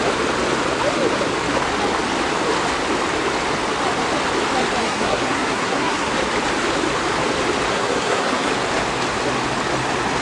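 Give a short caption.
Water of the Diana Memorial Fountain rushing steadily down its shallow granite channel, a continuous even flow.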